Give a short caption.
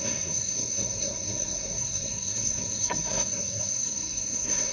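Steady high-pitched insect chorus.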